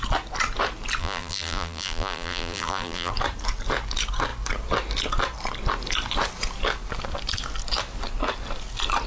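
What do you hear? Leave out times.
A person chewing and crunching spoon worms (sea intestine) in sauce.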